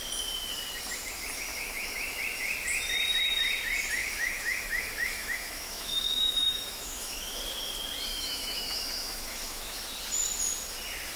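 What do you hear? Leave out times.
Several forest birds calling.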